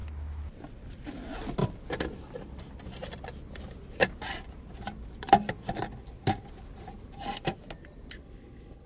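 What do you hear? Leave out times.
Irregular clicks, knocks and rattles of fishing gear being handled: metal clamps and legs on an angler's chair frame being adjusted and plastic buckets being moved.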